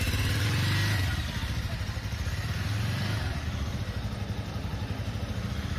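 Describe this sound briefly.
Bajaj Avenger 220's single-cylinder engine running through its stock exhaust.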